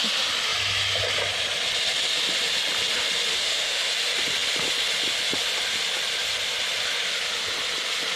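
Chunks of beef shank sizzling in hot oil with onion and urucum in a pot on a wood stove as they start to brown: a steady hiss, with a few faint taps as the pieces are moved.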